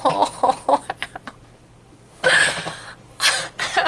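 A woman's laughter with short breathy bursts, and a louder cough-like burst about two and a half seconds in.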